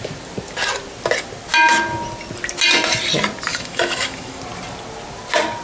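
A metal spoon stirring chopped kidney and gizzard in a stainless steel pot. It scrapes the pot and clanks against it about four times, each clank ringing briefly.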